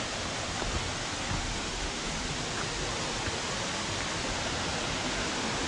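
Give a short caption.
Waterfall: a steady, continuous rush of falling water.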